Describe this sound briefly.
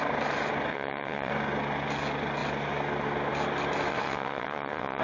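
Rescue helicopter hovering: a steady, loud rotor and engine drone.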